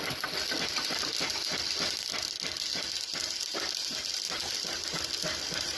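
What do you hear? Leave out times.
Stick welding arc crackling and hissing steadily as a rod is burned onto a steel tractor plow part.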